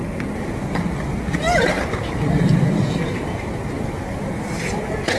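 A tennis ball bounced a few times on a hard court, then sharp racket-on-ball hits about one and a half seconds in and again near the end, the first with a short cry from the player. A low murmur of voices and traffic sits underneath.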